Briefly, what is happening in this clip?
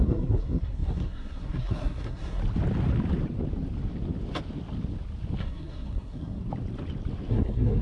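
Wind buffeting the microphone over water rushing and splashing along the hull of a small sailboat under way.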